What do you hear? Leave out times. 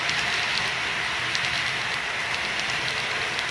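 Model freight train of tank cars and gondolas rolling past on the track: a steady rolling hiss with faint scattered clicks.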